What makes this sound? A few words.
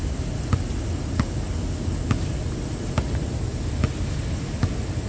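basketball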